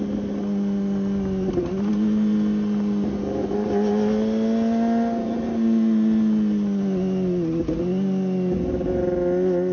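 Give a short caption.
Kawasaki Ninja ZX-25R's inline-four engine through its aftermarket Yoshimura exhaust, heard from right beside the silencer while riding.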